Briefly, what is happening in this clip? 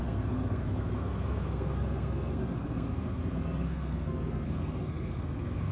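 Chevrolet C10 pickup's engine running, a loud, deep exhaust rumble as the truck drives slowly by and into the shop.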